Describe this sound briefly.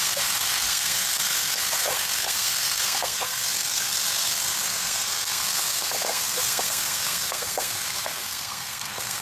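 A few knocks and clicks.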